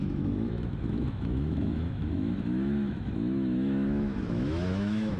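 Husqvarna dirt bike engine under way, its revs rising and falling through the throttle.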